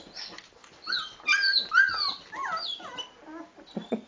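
A litter of two-week-old border collie puppies whining and whimpering. There are several high, overlapping cries that rise and fall in pitch, loudest about a second and a half to two seconds in.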